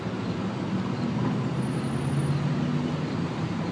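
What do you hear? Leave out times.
Road traffic: a motor vehicle's engine running with a low, steady hum that shifts slightly in pitch, over a constant traffic noise.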